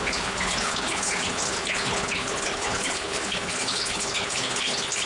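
Electric fan running with a steady low hum, under an even hiss scattered with small crackles.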